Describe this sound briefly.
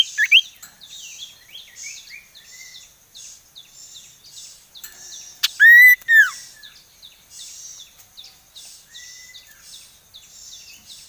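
Common iora calling.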